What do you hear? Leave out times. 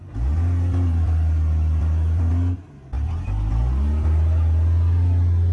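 A heavy vehicle's diesel engine revving hard, the revs rising and falling several times.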